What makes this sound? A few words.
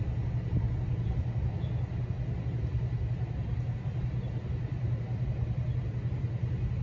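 rumble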